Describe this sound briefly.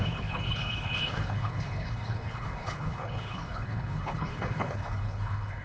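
A hen clucking in short, scattered calls while she sits to lay an egg, over a steady low hum.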